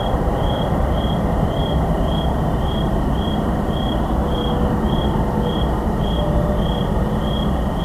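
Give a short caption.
Crickets chirping.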